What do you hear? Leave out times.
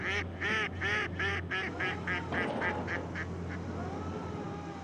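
A duck quacking a fast run of about a dozen calls that come quicker and fade away, over a steady low hum.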